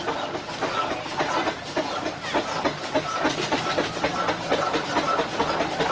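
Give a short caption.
Steam traction engine driving closer, its chuffing exhaust and clanking motion growing steadily louder as it approaches.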